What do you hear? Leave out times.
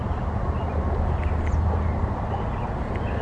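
A baitcasting reel being cranked to retrieve a cast lure, over a low, steady outdoor hiss with a few faint ticks scattered through it.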